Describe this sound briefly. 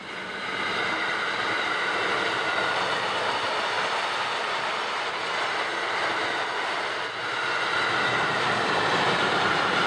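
A rail construction train of heavy track-maintenance machines and wagons rolling past: a steady rumble and rattle of wheels on rail.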